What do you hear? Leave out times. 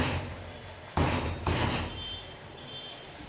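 Heavy cleaver chopping chicken pieces on a wooden log chopping block.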